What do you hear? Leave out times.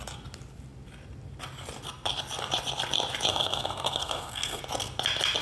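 A metal tool scraping and crumbling pressed shimmer eyeshadow inside its plastic compact.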